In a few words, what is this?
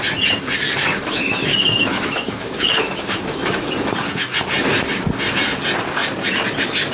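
canary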